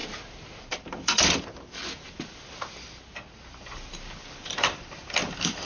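Handling noises from a wooden desk drawer and an office door: objects knocking in the drawer, with the loudest knock about one and a half seconds in, then a few sharp metal clicks near the end as the door's lock is worked.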